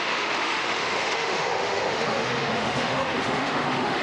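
Jet engine roar of four Blue Impulse Kawasaki T-4 jets flying overhead in formation, loud and steady, with a whine that slowly falls in pitch as they pass and move away.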